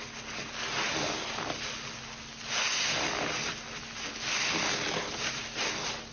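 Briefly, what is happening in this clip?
A large, coarse-pored sponge soaked with soapy water squeezed repeatedly by hand over a basin of suds.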